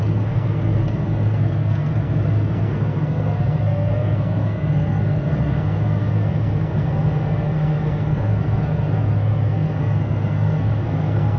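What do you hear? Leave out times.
Deutz-Fahr TTV 7250 tractor and its front-mounted snowblower running steadily under load, heard from inside the cab: a constant low engine hum with a fainter whine that slowly sinks and rises in pitch.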